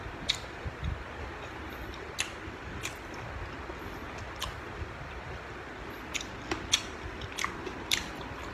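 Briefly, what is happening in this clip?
Chewing and biting into crisp raw vegetables, cucumber and yardlong beans, with irregular sharp crunches.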